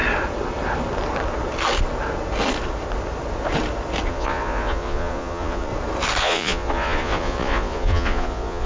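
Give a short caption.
Tape being pulled off the roll and wrapped around a knee over stuck-on electrodes: scattered short crinkles and scrapes.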